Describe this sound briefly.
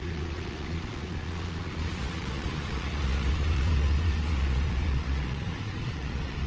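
Steady road traffic on a rain-soaked highway: tyre hiss on the wet road over a low engine rumble.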